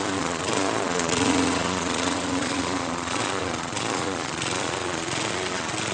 Niederrieden, Deutschland - Lawn mower
a guy shearing lawn